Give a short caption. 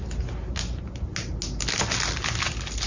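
Paper cash envelopes and plastic packaging being handled on a desk.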